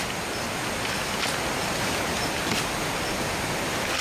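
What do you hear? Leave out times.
Frame of a Coleman reclining folding camping chair clicking and clacking as it is set up.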